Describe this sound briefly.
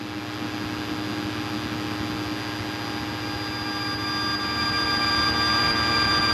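Piper Cherokee's engine and propeller droning steadily in the cockpit on final approach.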